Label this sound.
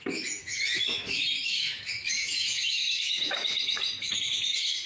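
lovebird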